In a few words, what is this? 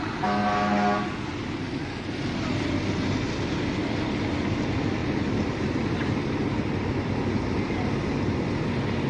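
fire truck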